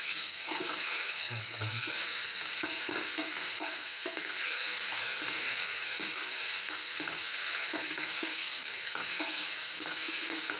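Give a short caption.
Shallots, garlic, ginger and fresh tomato pieces sizzling in hot oil in a pan, stirred with a spatula that scrapes and taps against the pan many times.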